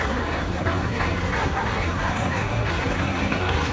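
Busy street-crossing ambience: many people talking in a crowd over the steady low hum of vehicle engines in traffic. A steady high tone sounds through the middle.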